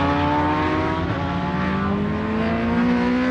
Unit 3 Within Snetterton Circuit, W Harling Rd, Norwich, United Kingdom - British Superbikes 2006 ... superbikes qualifying ...
british superbikes 2006 ... superbikes qualifying ... one point stereo mic to mini disk ...
17 June